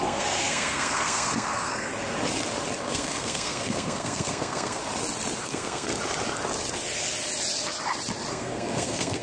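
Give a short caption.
Vacuum cleaner running steadily while its hose nozzle sucks up a heap of small debris (paper and card scraps, plastic bits, can pull-tabs), which crackle and rattle as they are pulled up the hose.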